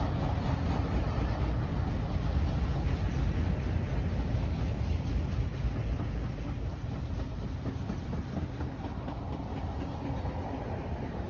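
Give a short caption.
Freight train of loaded flatcars rolling past, with a steady rumble of steel wheels on the rails.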